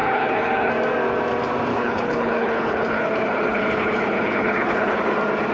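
Several G-scale model trains running together on track: a steady rolling rattle of wheels on rails, with the hum of their electric motors.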